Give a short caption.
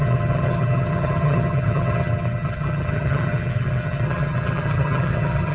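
Honda Pioneer 700-4 side-by-side's single-cylinder engine running steadily under way, heard from on board, its pitch wavering slightly with the throttle.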